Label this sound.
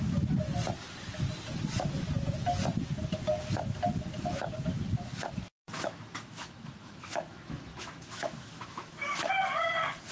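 cleaver chopping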